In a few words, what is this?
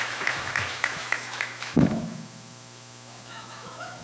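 applause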